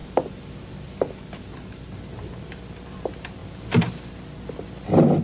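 Footsteps on a wooden floor, a few sharp, widely spaced steps, then a louder knock and, about five seconds in, a short heavy thump with rustling as someone sits down by a hospital bed.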